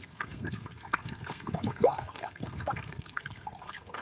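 Water sloshing and splashing in a plastic tub as a hand swishes a small toy through it, with irregular little plops and bubbly gurgles.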